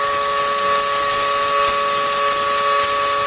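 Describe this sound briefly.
CNC plasma cutting of 3/16-inch mild steel: a Razorweld 45 A plasma torch on a Langmuir CrossFire Pro table hisses steadily as it cuts.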